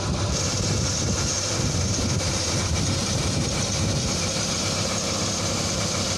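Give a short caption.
New Holland combine harvester running: a steady engine and machinery drone.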